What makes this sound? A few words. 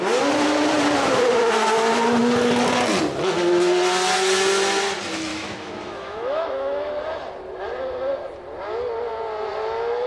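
race car engine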